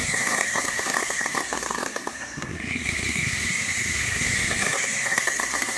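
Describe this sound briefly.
Fireworks finale.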